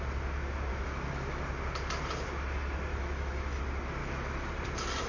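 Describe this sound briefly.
Crane truck's engine running steadily as its boom is lowered, with a few short hisses over the low engine hum.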